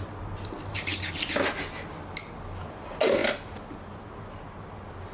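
Meat cleaver chopping a whole raw duck on a plastic cutting board. There is a quick run of knocks about a second in, a single light tap, then one loud chop a little past three seconds.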